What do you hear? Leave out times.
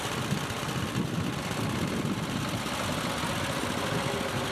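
Single walking-tractor (motoculteur) engine running steadily.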